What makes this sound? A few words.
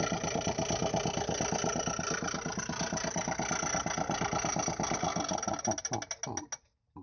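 air compressor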